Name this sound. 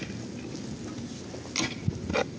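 striking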